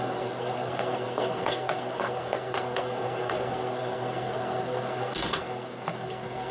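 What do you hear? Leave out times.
Onions, garlic and julienned ginger frying in olive oil in a stainless steel pan, sizzling steadily while a wooden spoon stirs them, with irregular knocks and scrapes of the spoon against the pan. A steady low hum runs underneath.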